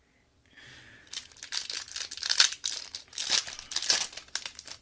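Wrapper of a Tim Hortons Upper Deck hockey card pack being torn open and crinkled by hand, in a run of crackly rustles that starts about a second in and goes on to near the end.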